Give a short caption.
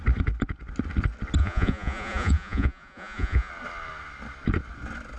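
Dirt bike engine revving up and falling back over and over as it is ridden hard along a rough trail, with wind and bumps buffeting the microphone.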